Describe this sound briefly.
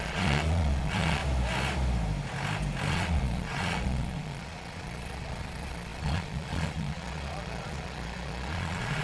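Vehicle engines at a roadside.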